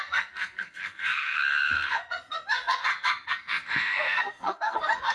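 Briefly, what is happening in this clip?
A person laughing hard in quick, repeated bursts.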